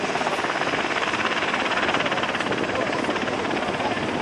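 Steady aircraft noise with a fast, even beating, of the kind a helicopter's rotor makes, swelling slightly about two seconds in.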